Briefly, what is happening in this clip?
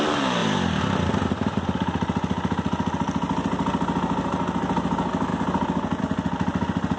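KTM motocross-derived motorcycle's single-cylinder engine running through an aftermarket Lexx straight-through slip-on exhaust.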